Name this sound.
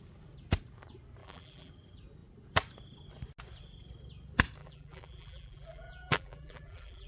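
impacts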